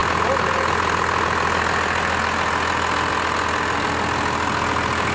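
Cummins diesel engine idling steadily in a Chevy pickup, heard through its 5-inch exhaust. A single sharp click comes just before the end.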